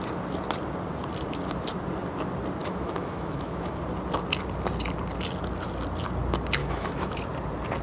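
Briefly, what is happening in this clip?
Close-up mouth sounds of a person biting and chewing grilled barbecue chicken: scattered sharp, wet clicks and smacks throughout, over a low steady hum.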